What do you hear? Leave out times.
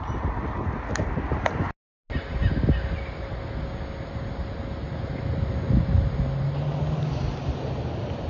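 Australian magpie giving sets of short, falling calls as it swoops at a cyclist, over steady wind and riding rumble on the microphone.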